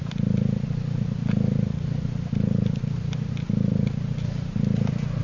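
Mother cat purring steadily while in labour, the purr swelling and easing with each breath about once a second.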